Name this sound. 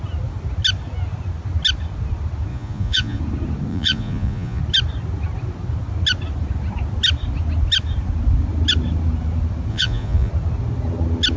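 prairie dog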